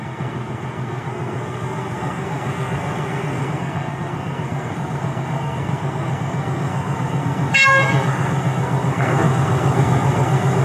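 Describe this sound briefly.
Alsthom diesel-electric locomotive No. 4109 hauling a passenger train slowly closer, its engine rumble growing steadily louder.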